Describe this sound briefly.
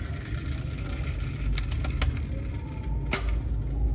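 Handling of a diecast Tesla Cybertruck model: a few sharp clicks of its metal-and-plastic parts being snapped and pressed, with soft rubbing and fumbling in between.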